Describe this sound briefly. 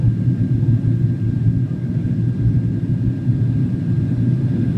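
Steady cabin noise of a Boeing 767-400ER in flight, heard from a window seat over the wing: a deep, even rumble of engines and airflow with a faint, steady high whine.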